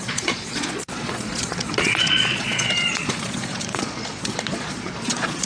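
A rooster crows once about one and a half seconds in, a single call lasting about a second. Small clicks and crunches of people eating fresh vegetables are scattered around it.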